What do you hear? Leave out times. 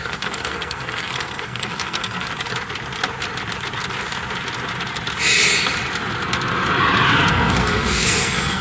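Light rain ticking on a car's roof and windshield, heard faintly from inside the closed car.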